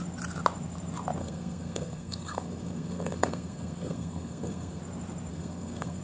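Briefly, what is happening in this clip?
A person eating a burger and french fries: irregular bites and chewing, with many small crunching clicks scattered throughout.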